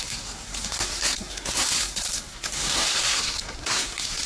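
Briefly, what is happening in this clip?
Footsteps crunching over rough ground and brittle debris.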